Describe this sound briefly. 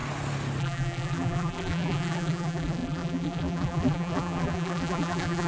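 Diesel bus engines running as buses drive past, with tyre and road noise.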